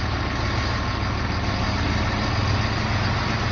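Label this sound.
diesel train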